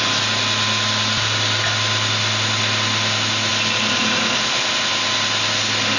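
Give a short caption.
An angle grinder spins up and grinds a small steel bar clamped in a vise, its whine dipping under load.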